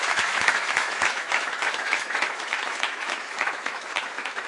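Room of guests applauding, many hands clapping at once, loud at first and tapering off toward the end.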